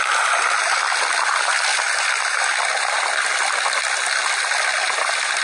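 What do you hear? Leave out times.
Water rushing and churning past a small pontoon boat under way, with its wake splashing at the stern.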